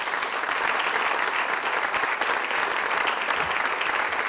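Audience applauding, a steady dense clapping of many hands that builds up just before and holds through.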